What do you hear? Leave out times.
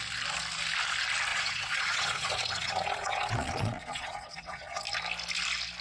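Blended watermelon juice poured in a steady stream into a large aluminium pot of foamy juice: continuous splashing.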